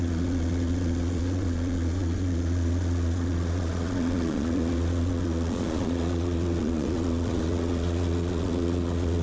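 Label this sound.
aircraft engine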